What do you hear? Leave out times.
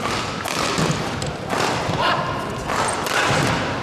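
Badminton doubles rally.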